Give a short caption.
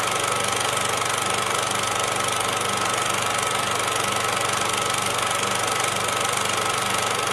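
Silence.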